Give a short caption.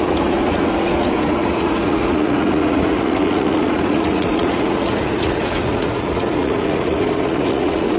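Shark IQ Robot self-emptying robot vacuum cleaning a tile floor: a steady whirring hum from its suction motor and brushes, with occasional small clicks.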